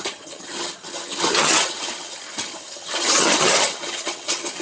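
Plastic and paper packaging rustling and crinkling in two longer bursts, as baby gifts are handled and unwrapped.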